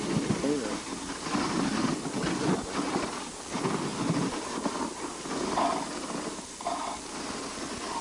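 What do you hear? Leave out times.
Dog sled moving over snow behind its team: a steady low noise of the ride and wind on the microphone.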